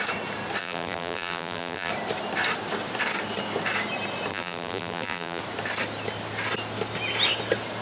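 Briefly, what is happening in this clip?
Threaded halves of a winch-cable end fitting being screwed together by hand, one half held in locking pliers.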